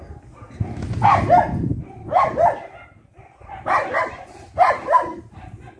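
Dog barking in four quick double barks, each pair about a second or so after the last.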